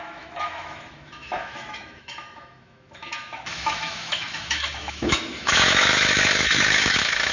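Clanks and knocks of steel frame parts being handled, then a cordless impact wrench hammering a bolt tight for about two seconds near the end, loud and rattling, cutting off suddenly.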